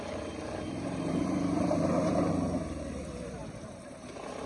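Motor vehicle engine revving up and easing off while fording a shallow river. It grows loudest about two seconds in, then dies back.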